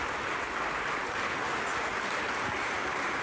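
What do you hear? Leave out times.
Theatre audience applauding steadily.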